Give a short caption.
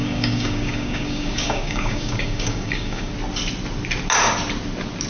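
Close-up wet chewing of rice and dal eaten by hand, with fingers squishing and mashing the rice against a stainless steel plate.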